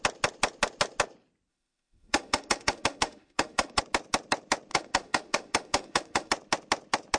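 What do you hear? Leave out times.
Semi-automatic fire from an AR-15-style rifle.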